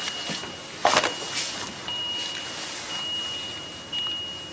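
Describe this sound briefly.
Door and handling noises in a hospital room.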